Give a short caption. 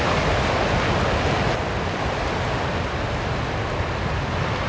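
Rough sea surf breaking and churning continuously against rocks, swelling and easing from moment to moment, with strong wind and a low wind rumble on the microphone.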